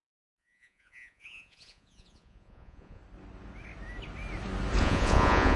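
Birds chirping in short gliding calls, then a car's running noise rising steadily as it approaches, loudest near the end.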